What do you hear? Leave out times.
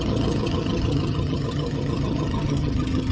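1969 Ford Capri engine running and being revved, its note sagging and picking up again.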